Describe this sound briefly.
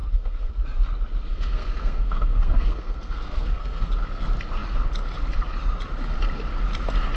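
Ocean surf rushing around a paddleboard while wind buffets the board-mounted camera's microphone in a steady low rumble, with a faint steady whistle throughout.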